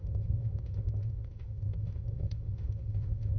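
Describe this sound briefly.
Fire burning: a steady low rumble with scattered sharp crackles and pops at irregular intervals.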